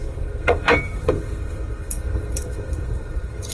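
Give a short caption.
Glassware handled while oil is poured into a tall glass of water.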